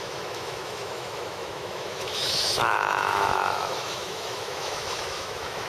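Steady wind and water noise from small choppy waves, with a louder rush for about a second and a half near the middle.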